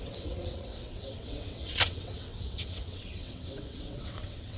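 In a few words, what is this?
click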